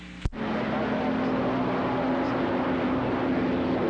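CB radio receiver hissing with open static between transmissions, a faint steady hum under it. A sharp click about half a second in, as the microphone is released, and another at the end, as it is keyed again.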